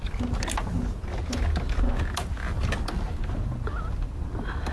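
Scattered clicks and knocks of a car's plastic dashboard trim being handled and pried with pliers, the sharpest a little over two seconds in, over a steady low rumble.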